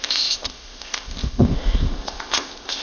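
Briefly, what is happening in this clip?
Tarot cards being handled and shuffled: a run of quick, sharp snaps and flicks of card stock.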